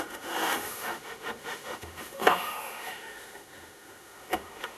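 Old wooden door being handled at its latch: wood rubbing and scraping with small clicks, and a sharper knock about two and a half seconds in, followed by a faint creak, then another knock near the end.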